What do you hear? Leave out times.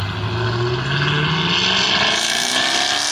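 A car engine accelerating hard.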